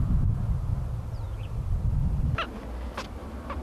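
A low rumble for the first two and a half seconds that cuts off suddenly, then a bird giving short calls about two a second.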